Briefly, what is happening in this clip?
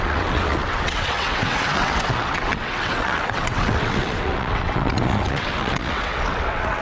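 Wind buffeting a helmet-mounted action camera's microphone as the player skates, a steady low rumble, with skate blades scraping the ice and a few sharp clicks.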